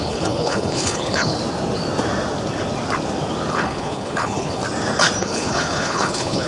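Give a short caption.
Mallard ducks quacking and foraging in wet leaf litter, with many short scattered clicks and a couple of sharper taps.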